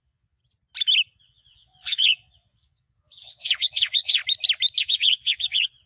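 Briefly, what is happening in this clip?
Sooty-headed bulbul calling.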